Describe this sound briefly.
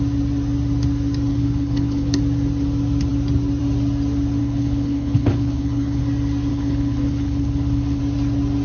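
A steady low hum with a few sharp metal clinks of hand tools against engine parts.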